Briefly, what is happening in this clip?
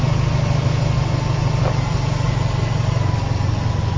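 Subaru Impreza WRX STi's turbocharged EJ20 flat-four engine idling steadily.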